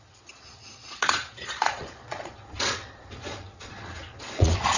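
Dog chewing small dry food pieces taken from a hand: a few irregular, faint crunches. A louder low thump comes near the end.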